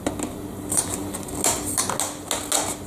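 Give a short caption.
Scattered light clicks and knocks of plastic and metal parts being handled and fitted together: the metal extension tube being pushed into the nozzle of a handheld vacuum cleaner. The vacuum's motor is not running.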